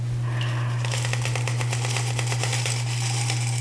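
Perlite granules being dropped by hand into a glass jar, many small light irregular clicks and crunches, over a steady low hum.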